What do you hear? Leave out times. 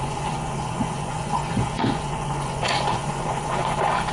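Drinking from a large plastic drink bottle.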